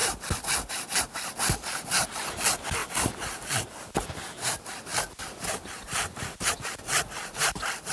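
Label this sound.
hand saw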